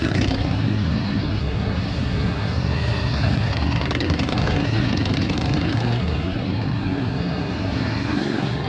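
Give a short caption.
A procession of motorcycles riding past one after another, their engines rumbling steadily.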